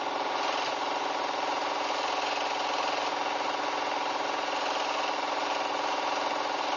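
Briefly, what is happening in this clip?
Hotpoint Ultima WT960 front-loading washing machine spinning its drum at about 1400 rpm: a steady, loud motor whine and drum rumble. The load of three pairs of trousers is spinning unbalanced.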